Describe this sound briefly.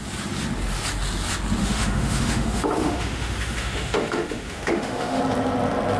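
Steel ladle clattering and scraping against a wok as fried rice is tossed and stir-fried over a high gas flame.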